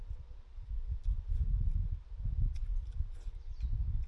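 Close-miked chewing of a mouthful of red-braised pork belly and rice: irregular soft, low mouth thuds, with a few faint small clicks.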